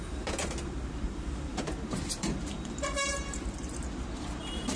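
Steady road-traffic rumble with a short vehicle horn toot about three seconds in. Three sharp clicks of a spoon against steel bowls.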